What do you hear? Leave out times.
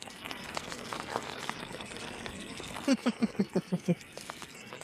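Heavy rain falling on a lake's surface, an even hiss with scattered drop ticks, starting a moment in after a brief silence.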